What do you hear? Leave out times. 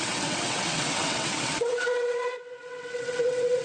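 A train running past.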